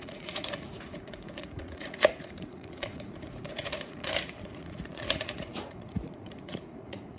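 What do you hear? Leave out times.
A plastic 3x3 Rubik's cube being turned by hand: irregular clicking and clacking of the layers as they rotate.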